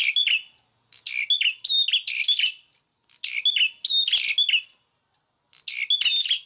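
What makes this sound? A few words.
songbird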